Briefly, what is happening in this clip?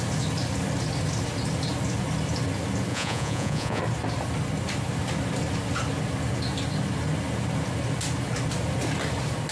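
Food frying in a wok over a gas burner.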